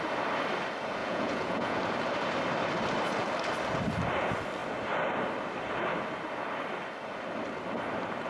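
Lava fountain of Piton de la Fournaise erupting: a steady, jet-like rush of escaping gas, with three louder bursts of spatter a little past halfway.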